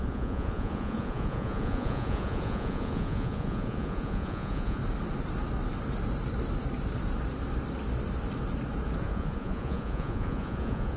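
Steady engine noise of a boat hoist holding a fishing boat up in its slings.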